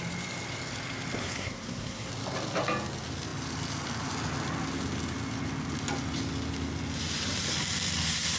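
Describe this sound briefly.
Burgers and ribs sizzling on a barbecue grill.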